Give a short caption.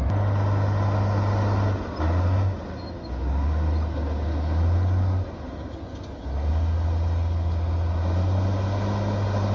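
Diesel engines of heavy earthmoving machinery, bulldozers and dump trucks, running steadily. The deep rumble drops out briefly several times.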